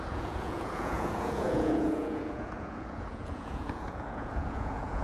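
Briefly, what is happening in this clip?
City street traffic heard from a moving bicycle: cars going by and tyre noise over a steady low wind rumble on the action camera's microphone.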